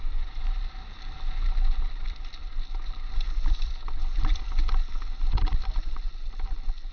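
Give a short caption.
Mountain bike rolling fast down a dirt trail, with wind buffeting the microphone as a steady low rumble. Several sharp knocks come from the bike going over bumps.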